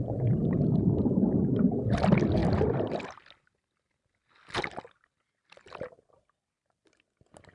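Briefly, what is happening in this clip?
A scuba diver entering the sea from a dive boat.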